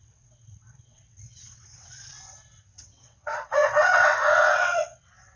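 A rooster crowing once, about three and a half seconds in, a loud call lasting under two seconds.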